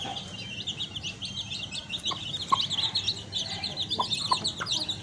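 A brood of eight-day-old Aseel chicks peeping continuously, many quick high chirps overlapping. A few short, lower calls are mixed in about two seconds in and again past four seconds.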